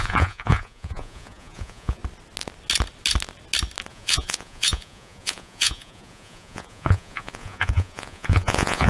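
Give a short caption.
Footsteps crunching through dry leaf litter.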